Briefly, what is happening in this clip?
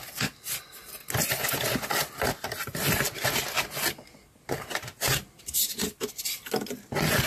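Paper packing material being handled and torn: stretches of rustling and crinkling broken by a few sharp clicks.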